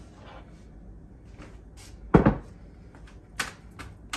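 Kitchen handling sounds: a heavy thump about halfway through, then a few lighter clicks and knocks near the end.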